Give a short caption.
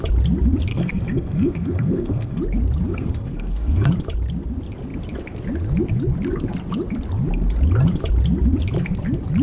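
Underwater bubbling ambience: a dense stream of low gurgling bubbles, each rising briefly in pitch.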